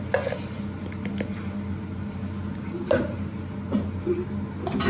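A spoon and plastic ingredient jars being handled while measuring salt into flour: a few light clicks and knocks, the sharpest about three seconds in, over a steady low hum.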